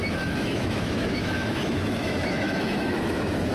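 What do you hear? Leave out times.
Double-stack container well cars of a freight train rolling past at speed, with steady wheel and rail noise.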